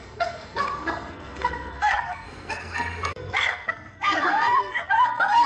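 A large dog barking repeatedly, with people laughing; the calls get louder in the second half.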